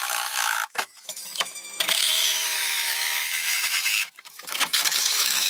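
Cordless jigsaw cutting a curved opening in thin 1/4-inch plywood. The saw is faint and drops out briefly a few times.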